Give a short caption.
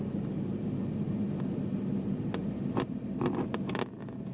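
Car engine hum and road noise heard from inside the cabin while driving.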